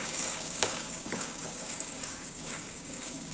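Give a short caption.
Food sizzling in a frying pan, stirred now and then with a utensil that scrapes the pan several times.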